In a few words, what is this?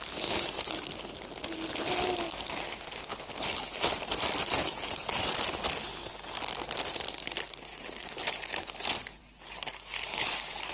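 plastic bag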